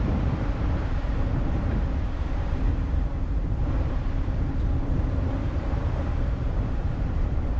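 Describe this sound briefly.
Steady low rumble of a ferry's engines under way, with a faint hum running through it.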